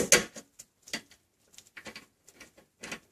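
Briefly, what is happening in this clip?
Ratchet wrench with a socket extension clicking in short bursts while tightening the bolt that holds the brake-line bracket, with scattered small metal clicks between the bursts.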